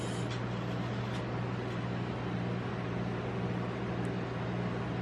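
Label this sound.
hum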